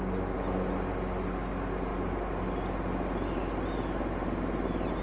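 A steady engine drone that holds one even pitch. From about halfway in, birds call over it with short high cries that come more often near the end.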